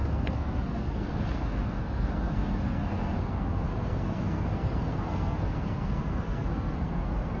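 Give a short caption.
Road traffic running steadily.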